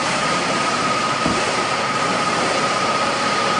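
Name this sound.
car engine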